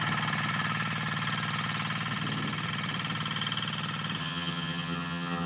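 Two-wheel hand tractor's single-cylinder diesel engine running steadily under load as it pulls a plough through the soil.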